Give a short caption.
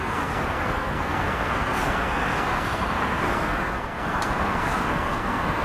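Steady background noise of a busy mainline railway station: a constant rumble and hiss, with a few faint clicks.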